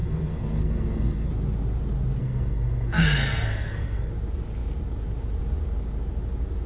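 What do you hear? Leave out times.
Steady low rumble of a car riding in slow traffic, heard from inside the cabin.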